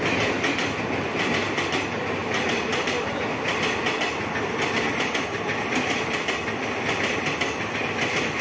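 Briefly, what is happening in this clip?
Express passenger coaches running past close by.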